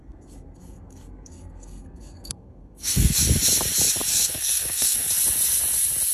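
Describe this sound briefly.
Brush scrubbing a steel watch movement bridge in a dish of cleaning fluid.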